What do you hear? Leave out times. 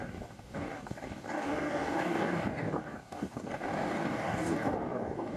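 Wiegand summer bobsled running down its steel trough track: the sled's wheels rumble steadily along the channel with a ringing hum, mixed with wind on the microphone.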